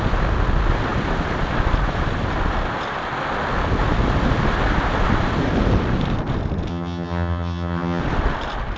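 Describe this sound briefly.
Steady rushing wind noise of airflow buffeting the microphone of a camera carried on a gliding ASW 28 sailplane.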